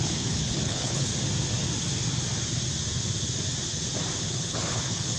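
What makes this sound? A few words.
ambient noise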